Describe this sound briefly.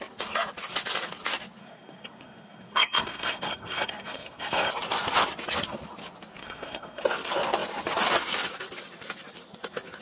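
Hands tossing chopped vegetables in a glass bowl and packing them into a plastic zipper bag, with rustling and crinkling.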